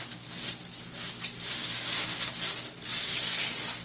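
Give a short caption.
Plastic bag crinkling and rustling in irregular bursts.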